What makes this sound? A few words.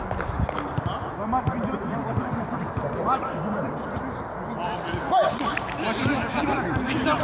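football training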